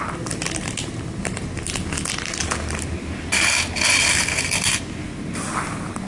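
Dressmaking pins being picked from a metal tin and pushed through a paper pattern into fabric, with light clicking and paper rustling. A louder stretch of rustling comes about three and a half seconds in, lasting about a second, as fingers dig in the tin of pins.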